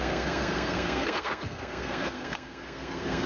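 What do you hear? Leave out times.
Volvo crawler excavator's diesel engine running steadily with a constant hum while the machine swings and loads.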